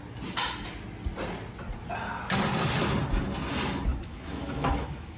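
A metal pizza pan and the wire oven rack knocking and scraping as the pan is slid into an oven: a couple of sharp knocks, then a longer clatter about two and a half seconds in, and another knock near the end.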